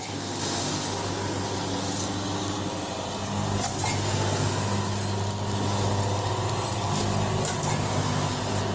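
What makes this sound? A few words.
packing machine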